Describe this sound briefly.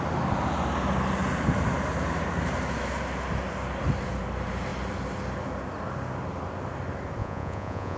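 Distant Dassault Falcon 50 trijet, its turbofan engines a steady rush as it flies a touch-and-go circuit.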